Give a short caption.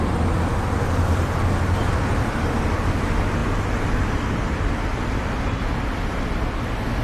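Steady road and traffic noise of a car driving through city streets.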